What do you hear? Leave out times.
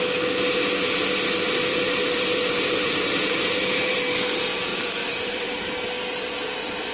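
The 80 mm electric ducted fan of a Freewing L-39 model jet, driven by an inrunner motor, running with a steady whine and rush of air.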